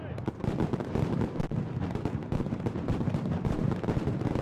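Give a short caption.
Mascletà firecrackers and salute shells going off in a dense, unbroken barrage of loud bangs, too fast to count.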